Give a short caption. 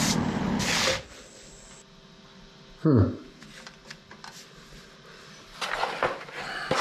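A turning tool cutting into a spinning block of hard wood on a wood lathe: a loud, steady rasping hiss of the cut.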